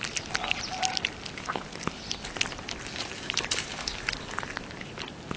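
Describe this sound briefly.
Two cats eating boiled carp from a plastic plate up close: wet chewing and licking, with many small clicks and smacks throughout.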